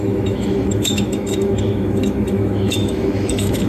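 Small metallic clicks and light scraping as the fixing nut under a wash basin mixer tap is turned by hand, with sharper clicks about one and three seconds in. A steady low hum sits underneath.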